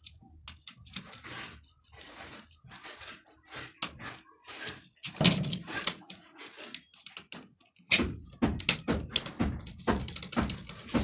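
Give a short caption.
Irregular clicks, taps and rustling of hands wiring a plastic modular switch board: wires being handled and pushed into the screw terminals, a screwdriver working the terminal screws, and the board knocking on the wooden bench.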